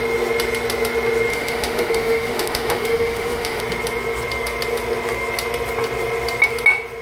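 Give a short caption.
KitchenAid tilt-head stand mixer running at a steady speed with a hum, creaming butter and sugar while eggs are added one at a time.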